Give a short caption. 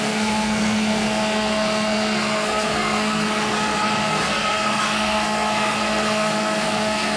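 MXJ216 wood sawdust machine, driven by a large electric motor, crushing wood pieces into sawdust: a loud, steady machine hum over a dense grinding noise.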